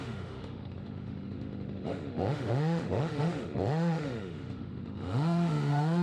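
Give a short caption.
Stihl MS 500i fuel-injected two-stroke chainsaw cutting into a tree trunk. It revs up to full throttle and back down in several bursts.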